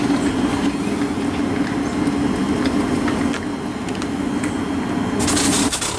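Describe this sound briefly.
Thameslink Class 700 electric multiple unit standing at the platform with a steady low hum from its on-board equipment.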